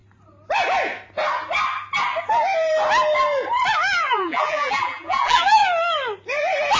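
Pug cross-breed dog yelping and whining in a rapid run of short calls that slide up and down in pitch, a chatty 'talking' bark. It starts about half a second in, after a quiet start.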